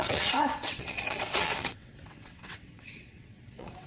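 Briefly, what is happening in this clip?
A knife sawing through the crisp, golden-brown crust of a sheet of focaccia, with the parchment paper under it crinkling.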